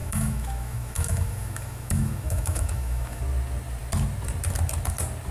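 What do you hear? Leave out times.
Computer keyboard being typed on: scattered keystrokes in short irregular runs with pauses between them.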